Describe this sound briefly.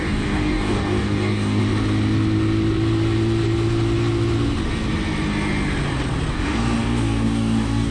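Brixton BX5 motorcycle engine running while riding.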